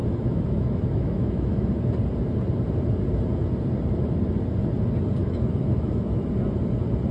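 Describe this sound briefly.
Steady cabin noise of an Embraer E190 airliner in flight: a constant low rumble of its wing-mounted turbofan engines and the airflow over the fuselage, with no change in pitch or level.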